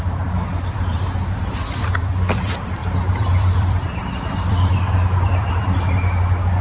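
Outdoor ambience: a steady low hum with faint bird chirps over it, and a couple of sharp clicks about one and a half and two and a half seconds in.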